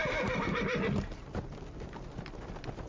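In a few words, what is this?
horse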